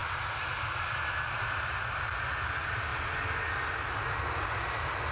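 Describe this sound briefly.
Antonov An-124-100's four D-18T turbofan engines at high power for the takeoff roll.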